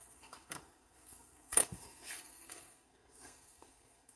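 A few scattered clicks with one sharper clack about two seconds in, from a BNC cable being handled and connected to bench test gear.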